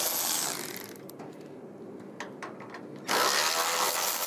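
Handheld cordless power driver spinning in the bolts of a truck's hood hinge, in two runs of a second or two each; the second starts about three seconds in, and a few light clicks come between them.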